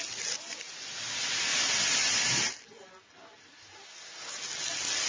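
Beads pouring and scattering across a tabletop, played in reverse: a rattling hiss swells up and cuts off suddenly just past the middle, then a second swell builds toward the end.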